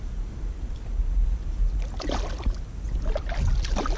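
A hooked traíra splashing and thrashing at the water's surface, in two bouts about two seconds in and again near the end, over a steady low rumble.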